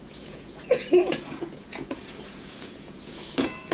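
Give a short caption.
Tableware handled during a meal.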